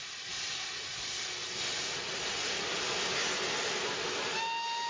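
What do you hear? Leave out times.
Steam locomotive letting off steam.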